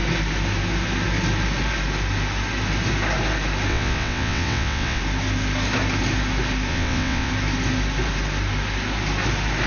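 Automatic bottle filling line running: a steady mechanical hum and hiss, with light clicks from plastic bottles jostling on the conveyor.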